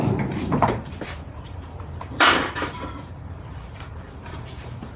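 Shuffling handling noise at the start, then a single sharp knock about two and a half seconds in that rings briefly before dying away.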